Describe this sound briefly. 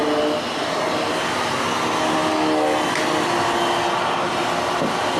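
Hushtone upright vacuum cleaner running on its low power setting, pushed back and forth over olefin carpet.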